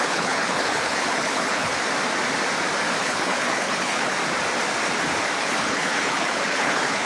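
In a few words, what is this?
river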